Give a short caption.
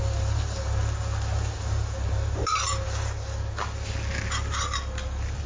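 A steel spoon and small steel bowl clinking while ghee is spread on a paratha and it is flipped on a hot iron tawa, with a light sizzle.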